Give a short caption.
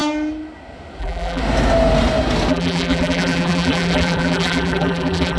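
Indian Railways express train: one long, steady locomotive horn blast.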